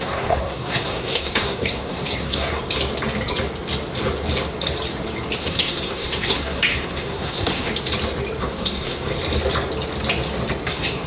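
Kitchen faucet running into a sink as dishes are washed, a steady rush of water with frequent small clinks and knocks.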